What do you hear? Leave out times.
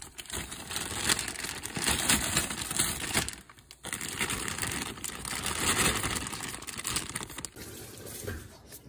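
Plastic marshmallow bag crinkling and rustling as it is handled and emptied into a pot. The sound is loud and crackly.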